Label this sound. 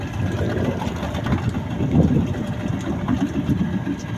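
outboard motor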